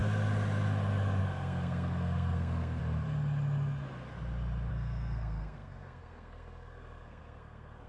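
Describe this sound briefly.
Big turbocharged diesel engine of a large wheeled work machine pulling away under power.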